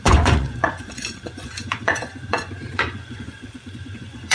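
Wooden spoon stirring a thick besan-and-ghee mixture with dry fruits in a steel pot, knocking against the pot with sharp, irregular clacks. The loudest come in a cluster about a quarter second in and again near the end.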